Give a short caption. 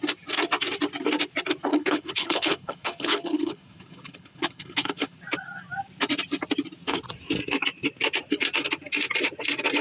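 Scissors cutting through the thin metal of a tin can: scattered single snips.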